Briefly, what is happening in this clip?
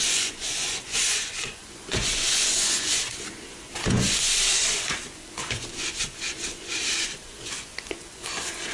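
Paper and cardstock being handled on a craft mat: scattered light rustles and taps.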